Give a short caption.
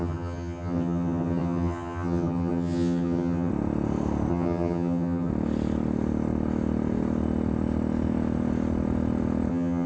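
Small moped-class scooter engine running at steady high revs on the move.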